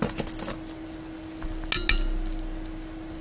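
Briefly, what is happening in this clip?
A few faint scratches.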